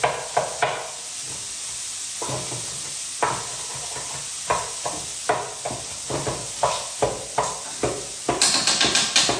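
Knife chopping a courgette on a chopping board: sharp regular cuts, about three a second, pausing briefly about a second in, then carrying on. Near the end comes a brief, denser clatter.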